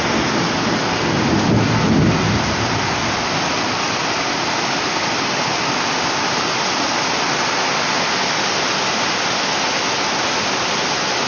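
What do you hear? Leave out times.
Heavy rain falling steadily.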